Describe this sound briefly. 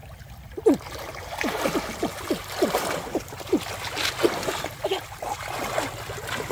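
Hands splashing and sloshing in a shallow, muddy stream as someone gropes under the water among rocks, over the steady sound of the flowing water.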